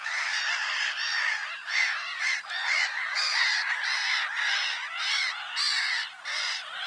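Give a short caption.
Black-headed gull colony calling.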